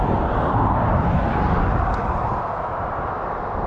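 Road traffic passing close by: a steady rush of tyre and engine noise.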